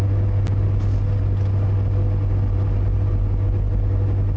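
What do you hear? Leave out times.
Car engine and road noise from inside a moving car.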